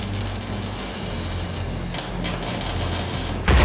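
Electric arc welding on a steel frame: a steady hiss over a low hum. Near the end a sudden, much louder low boom cuts in.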